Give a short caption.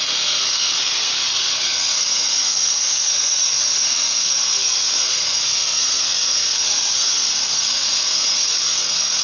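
Power saw running at full speed with a steady high-pitched whine.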